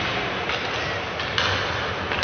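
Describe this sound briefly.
Youth ice hockey play in an indoor rink: skates scraping and sticks clicking on the ice.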